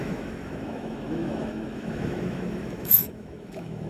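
Steady wind and water noise at sea, with one short, loud, high-pitched hiss about three seconds in.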